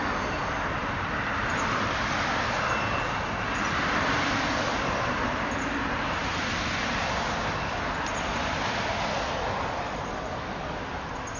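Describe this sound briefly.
Freight train of autorack cars rolling by on the rails.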